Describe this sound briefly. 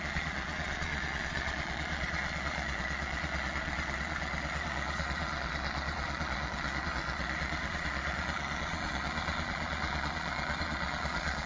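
Small engine of a wooden river ferry running steadily as the boat motors across the water.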